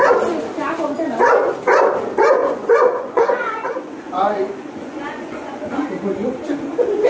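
A pet dog barking in short, repeated barks about two a second through the first half, then quieter.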